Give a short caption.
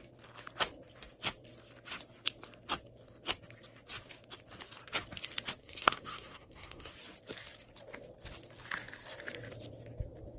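Pink glossy slime with small beads mixed in, being stretched, squeezed and kneaded by hand: a busy run of sticky clicks, crackles and little air pops.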